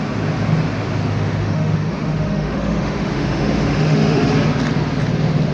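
Steady background rumble and hiss with a low hum, growing slightly louder around the middle and easing off near the end.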